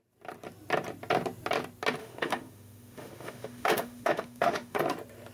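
Hard plastic toy figurines tapping and knocking against a tabletop as they are hopped along by hand: about a dozen irregular taps with a pause in the middle.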